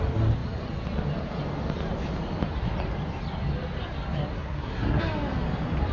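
Outdoor ambience of faint, indistinct voices of people nearby over a steady low rumble.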